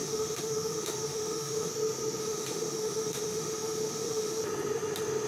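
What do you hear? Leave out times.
Stuart 7A model steam plant running in steam.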